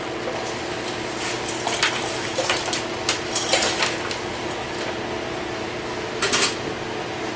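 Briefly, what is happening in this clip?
Spent acid pickle solution poured out of a ceramic crock pot insert into a container: liquid splashing.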